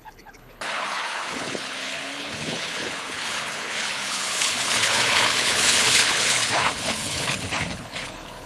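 Toyota Corolla hatchback driving round a wet skid pad: a steady hiss of tyres throwing water, with the engine faint beneath it. It starts about half a second in, swells to its loudest around the middle as the car comes close, then eases off.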